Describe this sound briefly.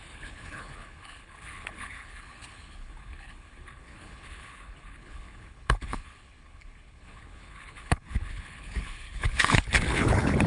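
Choppy sea water and wind buffeting a GoPro in a waterproof case, heard as a low, muffled rumble and hiss.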